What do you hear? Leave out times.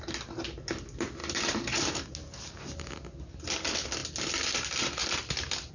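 Rapid light clicking and rattling at a stainless steel mixing bowl as ground black pepper is sprinkled over a flour-and-vegetable pakora mix, coming in several short flurries.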